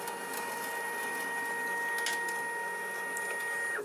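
Bambu Lab P2S Z-axis stepper motors driving the print bed down its lead screws: a steady motor whine with one brief click a little past halfway, stopping just before the end as the bed reaches the bottom. This is the bed being run along freshly greased screws to spread the grease over the threads.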